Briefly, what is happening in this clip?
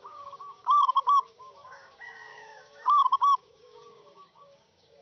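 Local perkutut (zebra dove) singing.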